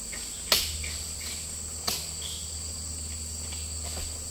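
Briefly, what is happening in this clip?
Steady high chirring of insects, broken by short, sharp thuds at irregular intervals, about eight in all, as oil palm fruit bunches are pitched up onto a loaded truck.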